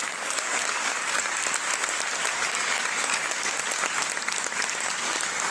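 Concert audience applauding steadily, a dense patter of many hands clapping.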